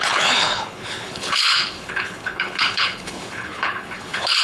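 Metal weight plates of a pair of adjustable dumbbells clinking and rattling as the dumbbells are lifted off their stands and pressed, in a series of irregular clanks.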